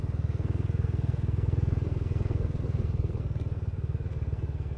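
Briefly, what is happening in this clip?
Motorcycle engine running steadily as it is ridden, with a fast even pulsing of the exhaust.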